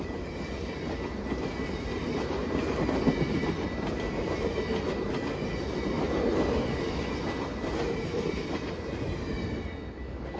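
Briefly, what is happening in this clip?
Passenger train horn sounding two blasts.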